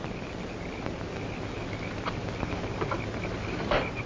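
Swamp insects chirring steadily. A few faint clicks are scattered through, with a sharper click near the end.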